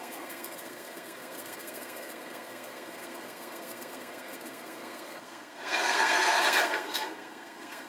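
A herb shaker shaken over a cast-iron skillet gives a faint, steady, fast rattle. About six seconds in comes a much louder scraping rush, lasting about a second and a half, as the cast-iron skillet is slid onto the gas stove's grate. A short knock follows near the end.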